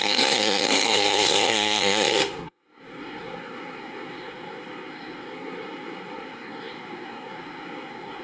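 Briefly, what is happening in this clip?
MIG welding on steel truss tubing.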